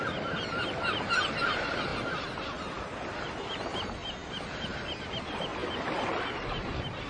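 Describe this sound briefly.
Birds calling in runs of quick repeated notes over a steady wash of ocean waves.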